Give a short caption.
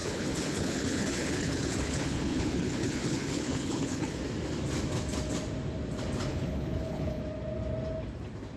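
LDH diesel-hydraulic locomotive hauling a passenger train approaches with its engine growing louder.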